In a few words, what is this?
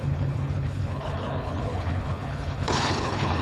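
tennis ball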